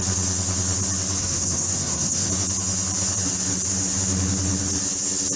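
Ultrasonic cleaning tank running: a steady low hum with a few overtones under a bright high hiss, the water in the bath agitated by the transducers.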